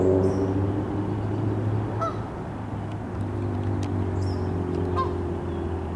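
Canada goose honking twice, two short calls about three seconds apart, over a steady low rumble.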